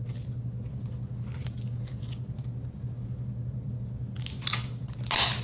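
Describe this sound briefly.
Glossy slime being stretched and squeezed by hand, making scattered sticky clicks and pops.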